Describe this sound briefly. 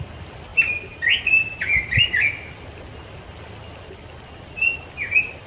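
Red-billed leiothrix (Pekin robin) singing.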